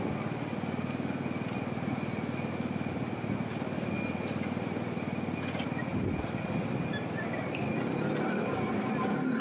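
Hankai Tramway Mo161-type streetcar, built in 1928, rolling slowly along street track: a steady rumble of wheels and running gear with a knock about five and a half seconds in. The sound grows louder near the end, with a pitched hum coming in, as the car draws closer.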